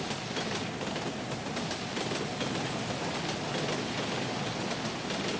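Steady low rumble of a subway train running, as heard inside the carriage, with faint ticks scattered through.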